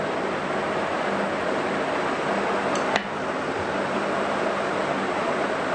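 Steady rushing background noise, with one sharp click about three seconds in.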